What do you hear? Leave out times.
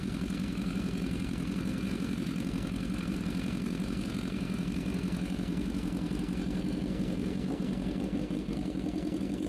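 2017 BMW S1000R's inline-four engine idling steadily.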